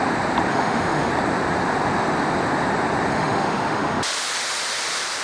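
Steady rushing roar of a rocky waterfall and rapids heard from a footbridge above. About three and a half seconds in it cuts abruptly to a thinner, higher hiss.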